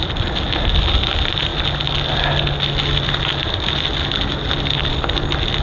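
Wind buffeting the microphone and rolling rumble while riding a bicycle, with scattered small crackles and clicks.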